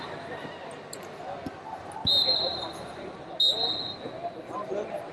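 A referee's whistle is blown twice, about a second and a half apart: short, shrill blasts that stop the action. Arena crowd chatter runs underneath.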